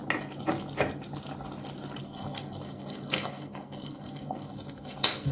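A pot of mutton and potato curry simmering, with a steady wet bubbling. A spoon scrapes and clinks against the metal pot now and then.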